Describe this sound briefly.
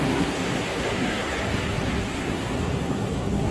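Sea surf washing steadily onto the shore, with wind on the microphone.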